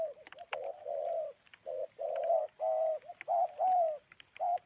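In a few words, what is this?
dove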